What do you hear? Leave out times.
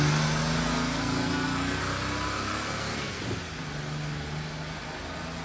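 Small engine of an old kei truck pulling away, revving up through the gears and fading into the distance.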